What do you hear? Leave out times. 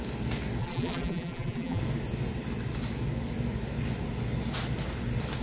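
Steady low hum with a faint hiss, and a few faint light clicks.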